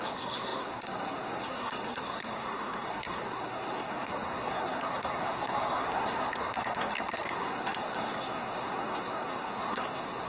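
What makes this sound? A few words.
bird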